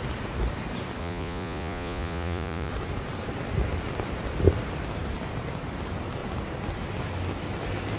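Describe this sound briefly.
Steady high-pitched chirring of insects, an unbroken outdoor chorus.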